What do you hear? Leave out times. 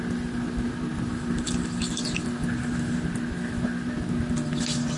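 A person biting and chewing hard ice, with scattered crisp crackles and crunches.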